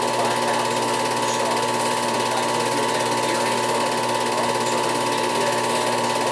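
Film projector running, its mechanism clattering in a fast, even rattle over a steady tone as the film passes through.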